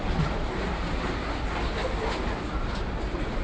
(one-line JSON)
{"title": "璜港漁港, 萬壽里 Jinshan District - At the quayside", "date": "2012-07-11 08:16:00", "description": "At the quayside, sound of the waves\nZoom H4n+Rode NT4(soundmap 20120711-28 )", "latitude": "25.23", "longitude": "121.65", "altitude": "7", "timezone": "Asia/Taipei"}